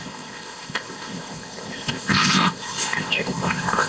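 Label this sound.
animal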